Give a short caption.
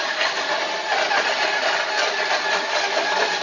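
Electric crushed-ice machine running steadily, its motor going under a constant fine crackling of ice being crushed.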